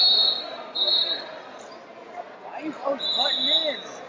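Referee whistles blowing across a large wrestling hall: a loud short blast at the start, another about a second in, and a longer one near the end. Voices and the hubbub of the hall run underneath.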